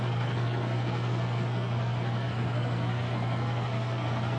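Weiler DA 260 engine lathe running with its spindle turning in the low speed range, a steady machine hum without change.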